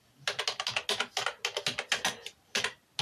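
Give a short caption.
Typing on a computer keyboard.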